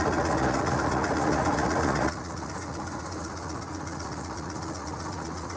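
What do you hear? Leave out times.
Fishing boat's engine running steadily, heard from on board: a low, even hum with a fine rapid rattle.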